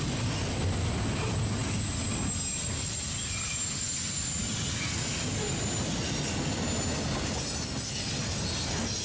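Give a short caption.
Double-stack intermodal container train rolling past close by: a steady loud rumble of well-car wheels on the rails, with thin high wheel squeals at times.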